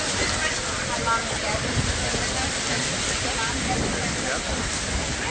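Wind buffeting the microphone, a steady low rumble, with faint snatches of people talking in the distance.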